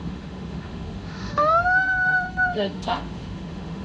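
A young girl's voice: one drawn-out high-pitched note lasting just over a second, rising slightly and then dropping at its end, followed by a short falling vocal sound.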